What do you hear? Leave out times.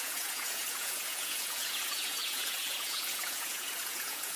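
Steady trickling of running water, like a small stream, even and unbroken throughout.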